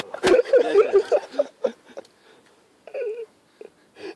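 A person's voice wailing without clear words for about a second and a half near the start, then a shorter wail just after three seconds in.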